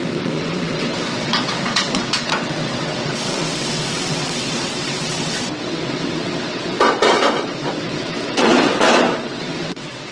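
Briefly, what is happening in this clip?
Metal cookware and a ladle knocking and clattering.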